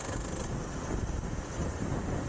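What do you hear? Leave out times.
Homemade go-kart's small single-cylinder four-stroke engine running steadily under load as the kart drives along, with wind and tyre noise; the engine seems to be bogging a little.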